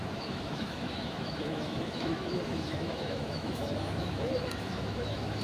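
Riverside ambience: a steady rush of flowing water and breeze, with a small bird repeating short high chirps throughout and faint distant voices in the middle.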